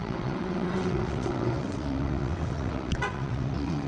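Steady low hum of a running vehicle engine, with one sharp click about three seconds in.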